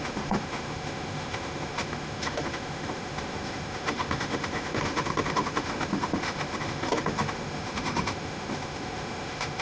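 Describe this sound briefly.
Cotton swab scrubbing flux residue off a soldered circuit board: soft scratchy rubbing that comes and goes in spells, with a couple of sharp clicks.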